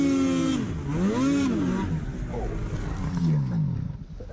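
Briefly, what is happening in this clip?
Snowmobile's two-stroke engine revving hard while riding deep powder.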